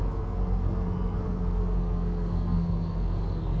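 Volvo semi truck's diesel engine running as the truck rolls along: a steady, even low drone.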